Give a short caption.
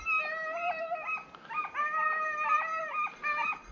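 Rabbit hounds baying while running a rabbit.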